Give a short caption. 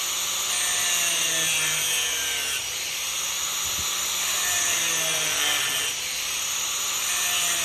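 Angle grinder with a cut-off disc running and cutting into the metal casing of an electric fuel pump.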